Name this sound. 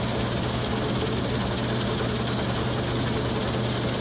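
diesel engine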